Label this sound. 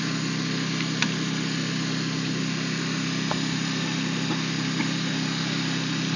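engine hum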